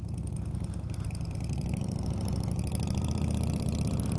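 Honda Shadow Phantom's V-twin engine running at low road speed, heard from the bike itself, growing a little louder about halfway through as it picks up.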